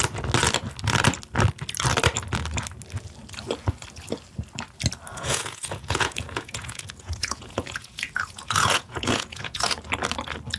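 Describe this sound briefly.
Close-miked eating of spicy marinated raw crab (yangnyeom gejang): the shell is pulled apart by gloved hands, bitten and chewed, in dense runs of crunching and cracking.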